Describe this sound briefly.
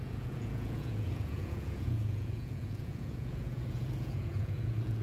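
Quad bike (ATV) engines running with a steady low drone as the bikes ride past.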